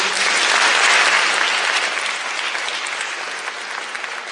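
Audience applauding, swelling about half a second in and then gradually tapering off.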